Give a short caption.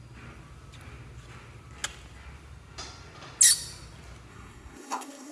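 A squeeze tube of liquid lipstick being pressed out onto clear slime.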